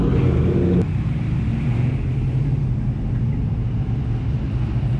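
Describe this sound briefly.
Car engines running and driving past, in short clips cut together.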